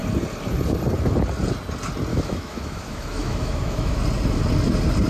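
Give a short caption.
Motorbike ride through busy street traffic: engine and road noise, with wind rumbling in gusts on the microphone.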